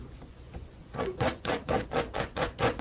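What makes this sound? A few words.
craft blade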